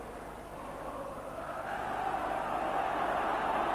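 Football stadium crowd noise, a steady wash that swells gradually louder as the play goes on.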